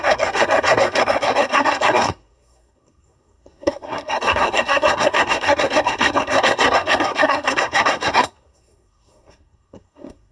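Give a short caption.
Hand file rasping in rapid back-and-forth strokes across the mitered end of a silverware piece clamped in a miter vise, filing it flat and flush with the vise jaws for an invisible solder seam.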